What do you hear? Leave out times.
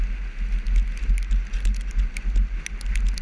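Wind buffeting the microphone and knobby tyres rumbling and crackling over a gravel dirt road as an engineless gravity kart rolls along at speed, with small rattles and stone clicks throughout.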